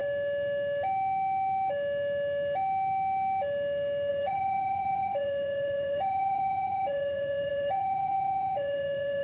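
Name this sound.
level crossing alarm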